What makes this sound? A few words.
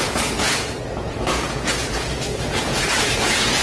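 plastic bag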